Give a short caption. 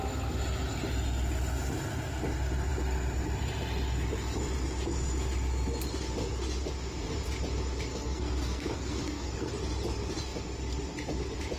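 Coaches of a diesel-hauled express train passing close by: a steady rumble with rapid clickety-clack of wheels over the rail joints.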